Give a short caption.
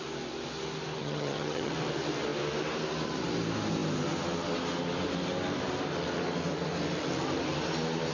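Speedway motorcycles racing, their 500 cc single-cylinder methanol engines running hard at high revs.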